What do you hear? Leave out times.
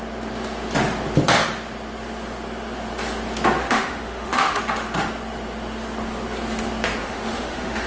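Handling noises: a dozen or so short knocks and clicks as a cordless phone's charging cradle and its power cord are set down and arranged on a wooden cabinet top, over a steady low hum.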